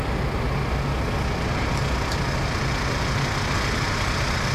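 Predator portable inverter generator running steadily, a loud, even engine drone. A faint click about two seconds in.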